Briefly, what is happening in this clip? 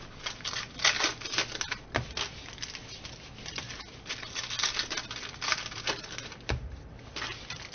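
Foil wrappers of 2017 Donruss football trading-card packs being torn open and crinkled by hand, in repeated bursts of tearing and crinkling.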